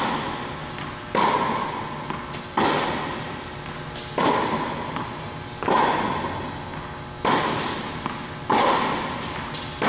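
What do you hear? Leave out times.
Tennis balls struck by rackets in a steady rally.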